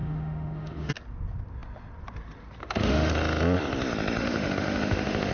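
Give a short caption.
Chainsaw running at high revs.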